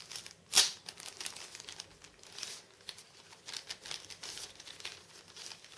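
Thin clear plastic packaging bag crinkling and rustling as it is handled and a battery charger case is pulled out of it, with one sharper crackle about half a second in.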